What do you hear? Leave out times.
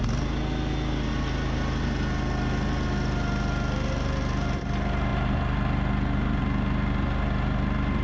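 Compact tractor engine running steadily.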